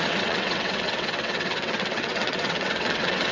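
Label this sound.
tractor engine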